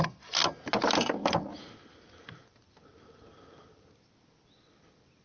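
Tikka T3x Tac A1 bolt-action rifle's bolt worked right after a shot: a quick run of sharp metallic clicks and clacks over about two seconds, then quiet handling.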